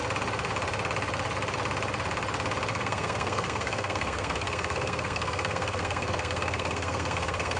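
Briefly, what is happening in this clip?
Film projector running steadily: an even mechanical whir with a low electrical hum beneath it.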